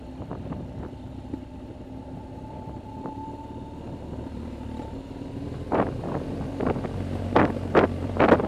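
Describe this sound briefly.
BMW R1200GS boxer-twin engine running at a steady speed, a low hum with a faint steady whine, heard from a camera on the motorcycle.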